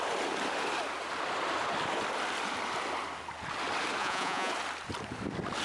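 Small waves washing up and receding over sand at the water's edge, the wash swelling and fading every couple of seconds, with splashing as a wave breaks near the end.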